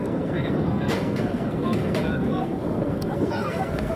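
Outdoor ambience at a rugby ground: indistinct voices of players and spectators, with a steady rumble of wind on the microphone.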